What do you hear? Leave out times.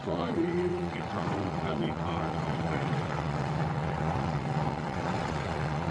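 A V8 drag car's engine.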